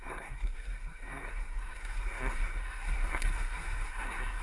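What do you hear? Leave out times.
Mountain bike running fast down a dirt singletrack, heard from a helmet camera: wind rumbling on the microphone, tyres on loose dirt, and the bike rattling and knocking over bumps many times.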